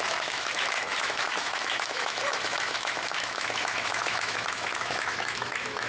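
Audience applauding, with many sharp individual hand claps standing out close by.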